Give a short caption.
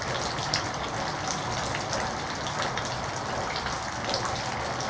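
Steady light rain falling.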